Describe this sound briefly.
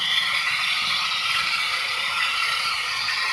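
Model train running on plastic-roadbed track.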